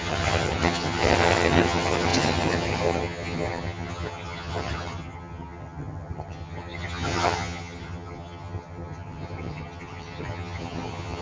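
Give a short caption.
Small ripples lapping at the water's edge on a calm shore.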